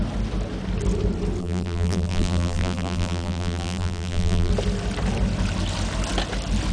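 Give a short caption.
Boat's engine running steadily, with wind on the microphone and water sloshing against the hull.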